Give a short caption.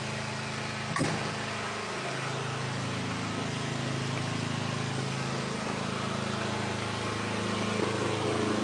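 Steady low hum of background noise picked up by a phone's microphone as it is carried while walking.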